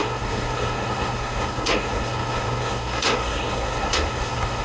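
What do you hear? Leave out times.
Four sharp, irregularly spaced clicks from work at a welder's rectifier plate, over a steady low hum.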